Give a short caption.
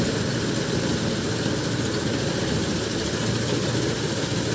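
Sonalika DI-60RX tractor-mounted combine harvester running steadily under load while cutting a standing crop. Its diesel engine, reel, cutter bar and threshing machinery make a constant loud mechanical din.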